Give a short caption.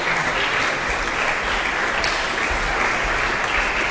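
Audience applauding steadily for the whole stretch, a dense, even patter of many hands clapping.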